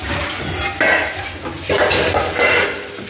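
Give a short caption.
A metal utensil knocking and scraping against a stainless-steel mixer-grinder jar as cooked tomato, onion and cashew mixture is spooned in. Several sharp clinks come between softer scraping.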